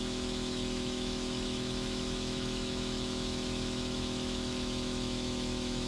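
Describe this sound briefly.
Suzuki V6 engine with short stack exhausts in a Titan T-51 Mustang, running steadily at high power through the takeoff roll and climb-out: a steady growl on one constant pitch.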